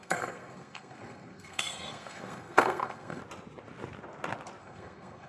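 A few sharp metallic clinks and knocks, the loudest about three seconds in, some ringing briefly, over a steady background of site noise.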